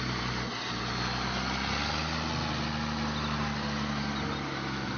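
Case IH 1455 XL tractor's diesel engine running steadily as it pulls a baler across a stubble field.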